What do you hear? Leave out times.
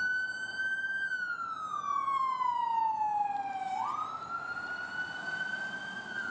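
A Ford fire-department medical response truck's engine running as it pulls out.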